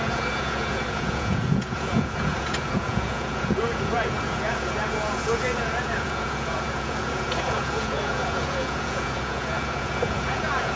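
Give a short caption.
A heavy construction machine's engine running steadily at a concrete pour.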